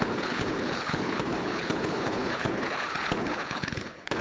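Fireworks display: a dense run of bangs and crackling from bursting shells and ground fountains. There is a short lull about four seconds in, then a fresh sharp bang.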